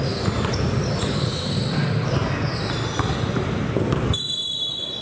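Gym sound of a basketball game in play: balls bouncing on the hardwood floor, sneakers squeaking in short high glides and a background hubbub of voices echoing in the hall. Near the end the low rumble drops away suddenly and a steady high tone holds.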